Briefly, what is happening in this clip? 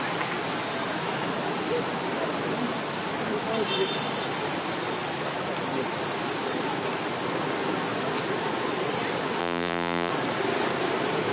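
Steady high-pitched insect chorus, with a couple of faint short chirps over it.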